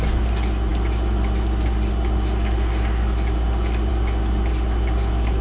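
Mechanical clock ticking over a steady low hum.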